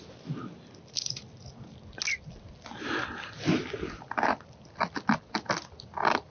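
Irregular crisp clicks and crunches from hands working a winter pike tip-up and its line at the ice hole, with a quick run of clicks about four and a half seconds in and clothing rustle between.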